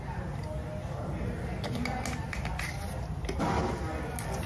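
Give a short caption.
Small clicks and a brief rustle from a tube of hair colour being handled and uncapped, over a low steady room hum.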